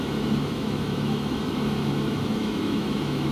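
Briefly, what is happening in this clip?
Twin 250 hp outboard engines of a wooden speedboat running under way with a loud, steady drone.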